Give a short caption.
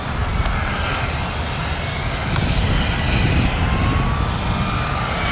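Parkzone Typhoon 2 3D radio-controlled airplane's electric motor and propeller whining in flight overhead, the high whine rising and falling in pitch.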